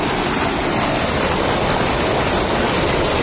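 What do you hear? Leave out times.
Muddy floodwater from an overflowing small dam rushing steadily across a road.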